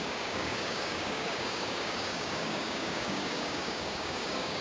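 River running high and fast over rocky rapids, a steady, unbroken rush of water.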